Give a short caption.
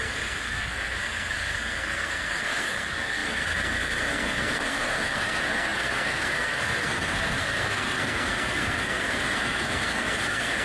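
Van driving through floodwater, its wheels and body churning and splashing the water.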